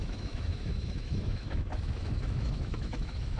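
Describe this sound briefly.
Mountain bike riding down rough singletrack: wind rumbling on the camera microphone, with tyres rolling over dirt and stones and the bike rattling.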